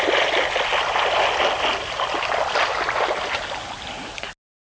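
Water splashing and churning from a swimmer's flutter kick while she glides on her back, slowly fading and then cutting off abruptly near the end.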